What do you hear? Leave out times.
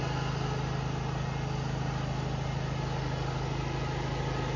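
Petrol engine of a Graden sand-injection scarifier running steadily as its blades slice grooves into a golf green and sand is fed in behind them.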